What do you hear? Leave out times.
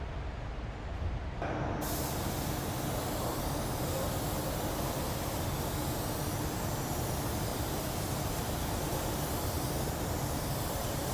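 Steady low machinery rumble of a paint shop.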